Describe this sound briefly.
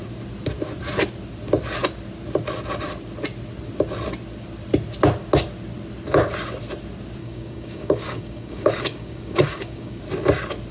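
Chef's knife chopping a soft Roma tomato on a plastic cutting board: irregular sharp knocks of the blade on the board.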